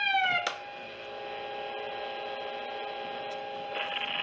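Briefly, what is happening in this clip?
Weather radio alert tones from several receivers.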